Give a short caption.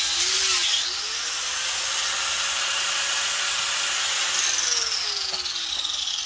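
Angle grinder with a sanding disc running against an Arbutus wood walking stick, with a steady abrasive rasp over the motor whine.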